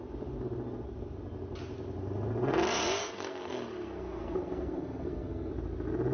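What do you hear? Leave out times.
2020 Ford Mustang Shelby GT500's supercharged 5.2-litre V8 heard at its quad exhaust tips in Track exhaust mode. It idles steadily and is blipped.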